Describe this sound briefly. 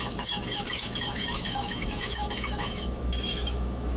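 Metal spoon stirring melted gel wax in a stainless steel pouring pot.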